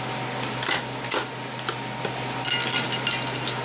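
Two sharp knocks of a kitchen knife cutting through a raw shrimp's shell onto a wooden cutting board, about a second in and half a second apart. Then a quick run of small clinks with a short metallic ring as a hand reaches among the ice cubes in a stainless steel bowl of ice water, over a faint steady hum.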